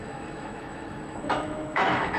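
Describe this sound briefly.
Industrial robot arm's drives humming and whining as it moves a snow plough blade.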